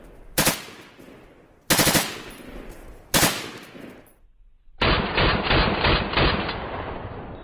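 Beretta BM-59 select-fire 7.62×51 mm rifle firing on full auto: short bursts of a few rounds, a little over a second apart, then after a brief pause a longer, faster string of about seven rounds.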